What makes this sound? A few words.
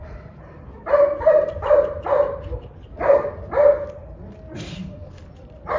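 dog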